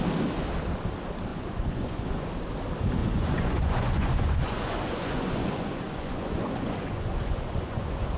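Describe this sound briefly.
Sea waves washing against the shore, with wind buffeting the microphone.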